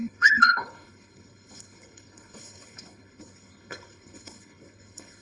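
A short, loud pitched call-like sound about half a second in, its pitch falling steeply, just after a brief low hum. Then light clicks of a plastic spatula against a non-stick pan as potatoes are stirred into tomato gravy, with two sharper knocks near the end.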